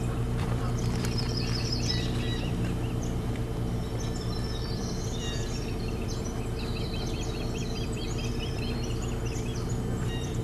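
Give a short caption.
Osprey calling on the nest.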